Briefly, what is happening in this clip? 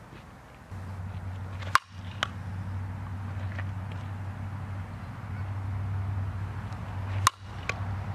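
Softball bat hitting tossed softballs in batting practice.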